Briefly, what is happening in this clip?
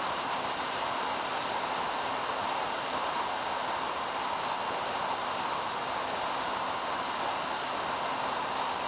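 Steady rushing noise with faint, steady whining tones above it, unchanged throughout, on the audio feed recorded with an FPV plane's DVR footage.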